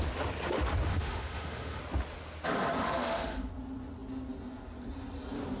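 Logs splashing into a log pond, the water crashing and churning and then dying down. About three seconds in, a sudden loud hiss starts with a steady hum under it and slowly thins out.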